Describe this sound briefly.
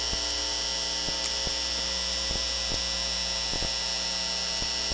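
Steady electrical mains hum in the audio feed, made of several tones held at once, with frequent short faint crackles scattered through it.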